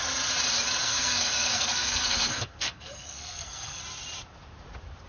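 Power drill running a step drill bit through the battery cover, widening the hole toward 3/4 inch. The steady whine and cutting noise stop about two and a half seconds in; after a click comes a quieter whir that ends a little past halfway.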